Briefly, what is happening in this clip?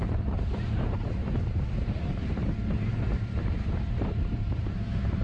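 Motorboat engine running steadily under way, a constant low drone, with wind buffeting the microphone and rushing water noise over it.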